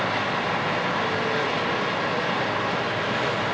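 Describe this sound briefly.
Twin-engine jet airliner taxiing, its engines running steadily at low taxi power.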